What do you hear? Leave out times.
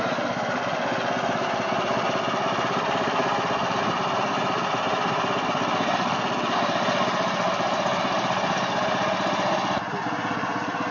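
Mini tractor's small four-stroke petrol engine running steadily while the tractor pulls a two-furrow plough through the ground. The engine note shifts abruptly a few times.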